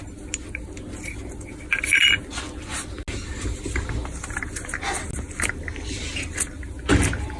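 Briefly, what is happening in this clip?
Scattered clinks, taps and knocks of metal parts and tools being handled on a workbench during reassembly of an electric polisher's armature and housing, over a faint steady hum.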